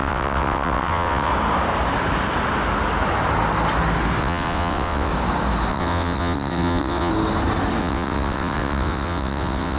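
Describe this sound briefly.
Electric low-floor tram pulling away from a stop, heard over steady, continuous road traffic.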